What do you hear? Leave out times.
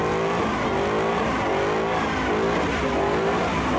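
Ford Mustang doing a burnout.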